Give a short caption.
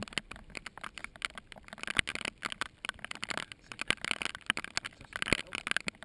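Rain pattering on the camera housing and the kayak: a dense, irregular crackle of small taps that runs steadily throughout.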